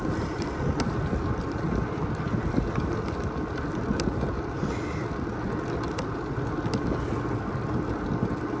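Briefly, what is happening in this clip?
Wind buffeting the microphone over a steady low rumble, with a few faint clicks.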